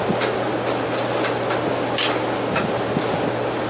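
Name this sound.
kinetic sculpture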